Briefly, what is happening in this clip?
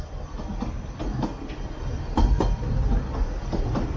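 Narrow-gauge railway carriage running along the track: a steady low rumble with irregular clicks and knocks from the wheels and couplings.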